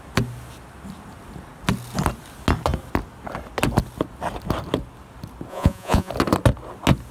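Repeated taps, clicks and knocks of a phone being handled and adjusted in its stand right against the microphone, irregular and sometimes in quick pairs.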